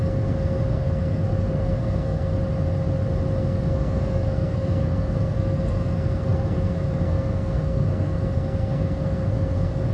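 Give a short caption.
Jet airliner cabin noise on the approach, heard from a window seat over the wing: a steady, deep rush of engine and airflow noise with a steady tone running through it.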